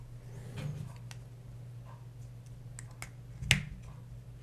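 Small plastic clicks and taps as a Lightning-to-30-pin adapter carrying a Blue Mikey microphone is seated and then plugged into an iPod Nano's Lightning port, the sharpest click a little before the end, over a faint steady low hum.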